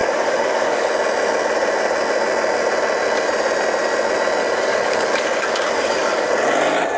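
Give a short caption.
Motors of radio-controlled scale construction machines running steadily.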